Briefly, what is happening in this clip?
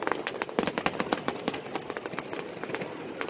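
A fireworks display: aerial shells bursting with many sharp bangs and crackles in quick, irregular succession over a continuous rumble.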